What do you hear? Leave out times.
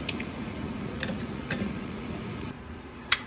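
Pieces of hardened beeswax snapping off a cake and dropping into a steel pouring pitcher, a few light clicks over a steady low hum.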